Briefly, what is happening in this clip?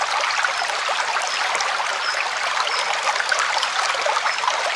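Shallow stream flowing over stones and pebbles in a rocky bed: a steady rush of water with small trickles around the rocks.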